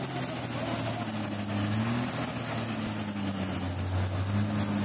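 Heavy diesel engine of a crane recovery truck running under load, its pitch slowly rising and falling as it is revved up and eased off.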